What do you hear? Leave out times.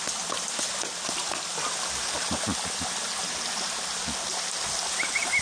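Steady hiss of running water.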